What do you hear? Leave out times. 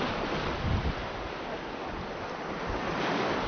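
Ocean surf washing onto the beach, with wind buffeting the microphone in uneven gusts.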